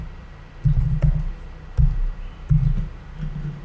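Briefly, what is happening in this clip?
A few scattered clicks of a computer keyboard and mouse, over an intermittent low rumble.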